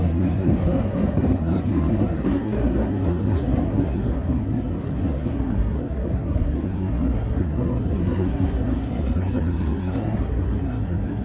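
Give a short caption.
Freight train cars rolling past below.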